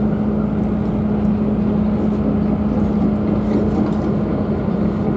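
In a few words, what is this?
engine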